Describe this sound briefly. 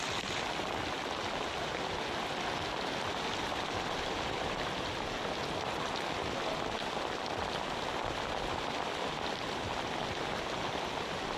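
Rain falling steadily on a river's surface, an even pattering hiss.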